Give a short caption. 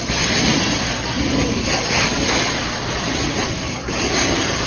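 Carpet extraction wand's vacuum hissing as the floor tool is pulled across carpet, drawing up cleaning solution and air, with the noise rising and falling from stroke to stroke.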